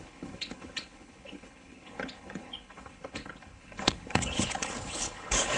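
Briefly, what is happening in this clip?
Chicks and turkey poults peeping softly in short, high, scattered cheeps.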